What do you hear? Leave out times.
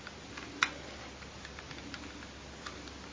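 Light clicks and handling rustles of wires and a hot glue gun being worked on a fan heater's heating-element block.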